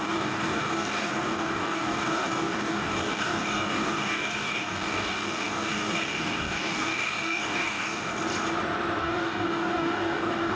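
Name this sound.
lathe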